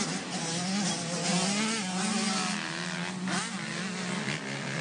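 Several motocross bike engines revving, their pitch rising and falling over and over.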